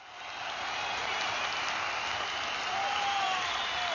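Crowd applause and cheering, fading in over the first second and then holding steady, with a few faint rising and falling cries in it.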